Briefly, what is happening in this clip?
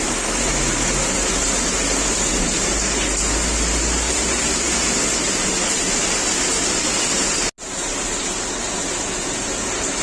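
Torrential rain pouring down onto asphalt, with water rushing across the pavement: a steady, even roar of rain and running water.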